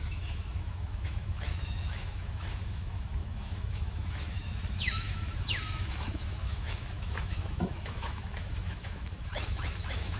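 Short, high-pitched animal chirps sliding downward in pitch, repeating about once or twice a second, over a low steady rumble.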